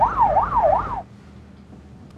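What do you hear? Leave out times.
Police car siren in its fast yelp.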